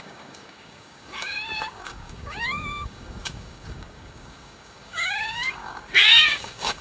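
Cat meowing, four meows with several rising in pitch, the loudest about five and a half seconds in.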